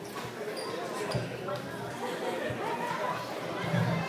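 Voices of people chatting in a large, echoing hall, with a few brief high clinks of tableware about a second in.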